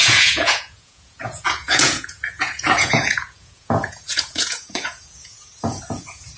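Metal fork clinking against a bowl of batter and battered Oreos being dropped into an electric deep fryer's hot oil: scattered short clicks and clatters, the sharpest about two seconds in.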